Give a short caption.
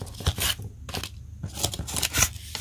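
Paper and card stock rustling and crinkling in short irregular bursts as handmade card tags are handled and shifted.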